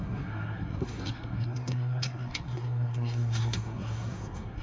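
Small sharp clicks and taps as a die-cast model car is handled and set down on a display base, about seven ticks spread over a few seconds, over a steady low hum.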